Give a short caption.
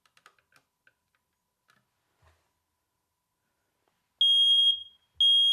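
Ello smoke alarm sounding on its test button.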